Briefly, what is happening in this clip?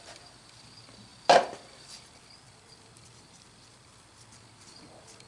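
Oil-bonded foundry sand being pressed by hand into an aluminium molding flask, a soft faint sound, broken by sharp knocks on the workbench.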